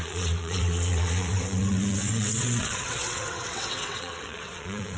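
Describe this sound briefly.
Volkswagen hybrid racing truck's diesel engine running on the track, its note rising again and again as it accelerates through the gears.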